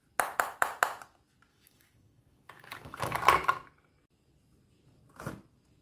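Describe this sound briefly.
Plastic toy cutting fruit handled and its hook-and-loop (Velcro) joined halves pulled apart and rubbed, giving repeated rasping rips.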